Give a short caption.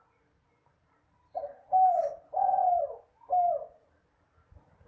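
Spotted dove (derkuku, tekukur) cooing: two phrases of three or four coos each.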